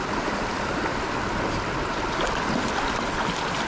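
Steady rush of river water, with a few faint sharp ticks and small splashes in the second half as a hooked trout thrashes at the surface.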